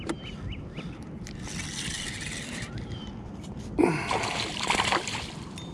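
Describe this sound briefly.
Two hooked largemouth bass splashing and thrashing at the surface as they are fought toward the boat. The splashes come in several bursts.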